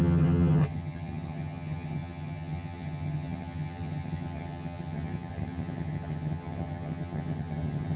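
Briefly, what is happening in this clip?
Airliner cabin noise.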